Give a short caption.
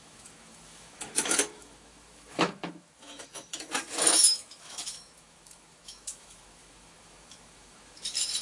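Small metal hardware clinking and rattling: nuts and screws handled and fitted by hand to a small metal strap on an antenna element.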